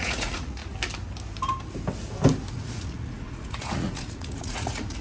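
Supermarket checkout: scattered clicks and knocks of groceries and packaging being handled, with a single short barcode-scanner beep about one and a half seconds in as an item is rung up.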